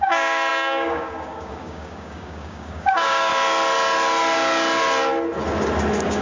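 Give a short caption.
Diesel freight locomotive's multi-chime air horn sounding two long blasts for the grade crossing.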